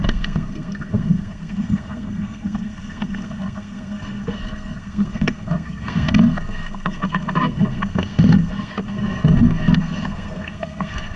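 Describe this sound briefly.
Water slapping and gurgling against the hull of a Buccaneer 18 sailing dinghy moving under sail: a steady low rush broken by irregular splashes.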